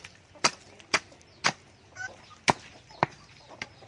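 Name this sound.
axe chopping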